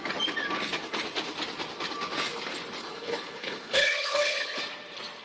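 Steam train's passenger carriages rattling and clicking over the track as they pass, with a few brief squeals from the wheels on the curve. About four seconds in the locomotive's steam whistle gives one short blast of about a second, then the train's sound fades away.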